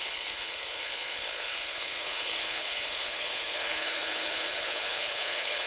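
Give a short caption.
Wet tile saw cutting ceramic tile: a loud, steady motor whine under the hiss of the blade grinding through the tile as it is pushed along the sliding table.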